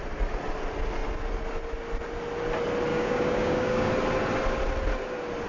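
Humvee with a turbocharged 6.5 L V8 diesel and four-speed automatic under way, heard from inside the open cab: a heavy running rumble with a steady high whine over it that dips slightly about four and a half seconds in.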